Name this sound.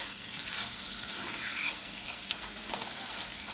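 frying food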